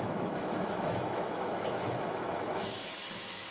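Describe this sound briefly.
Automatic paper core cutter running, with the paper tube turning on its rollers as it is cut: a loud, rough, even noise over a steady motor hum.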